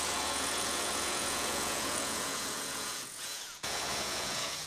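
Cordless electric ratchet running, backing out the hood hinge bolts: a run of about three seconds, a brief stop, then a second shorter run.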